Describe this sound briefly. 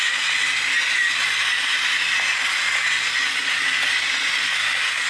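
Battery-powered electric salt grinder running steadily, its small motor whining as it grinds rock salt.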